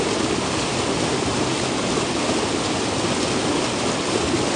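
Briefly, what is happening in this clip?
Steady rushing noise of a snowboard run in bad weather: wind on the microphone and the board sliding over snow.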